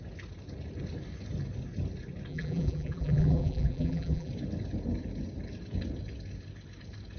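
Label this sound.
thunder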